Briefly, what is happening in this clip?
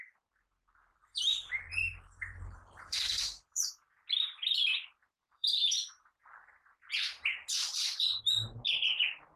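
Male lesser green leafbird (cucak ijo mini) singing energetically: a rapid, varied run of sharp chirps and whistled notes, delivered in phrases broken by short pauses.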